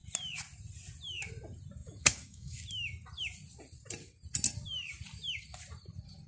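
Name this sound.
chicken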